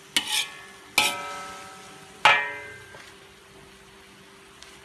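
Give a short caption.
Metal spoon stirring ground meat in an aluminium wok: irregular scrapes and clanks against the pan.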